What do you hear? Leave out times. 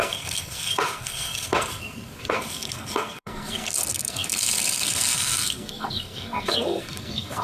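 Food preparation sounds: quiet knife work on a wooden board.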